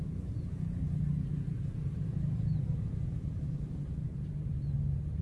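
Steady low rumble with a few faint, short, high chirps over it.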